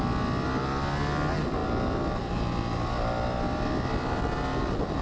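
Ducati Panigale 959's 955 cc Superquadro L-twin engine running under acceleration as the bike is ridden, its pitch climbing and dropping back a few times as it shifts up through the gears.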